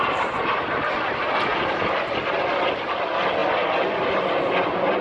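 Jet engine noise from BAE Hawk T1 display jets flying a low pass, loud and steady, its pitch sinking slowly as they go by.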